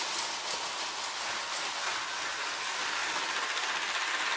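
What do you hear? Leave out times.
Motorised brick-built model of a DB ET 403 electric multiple unit rolling along plastic toy track.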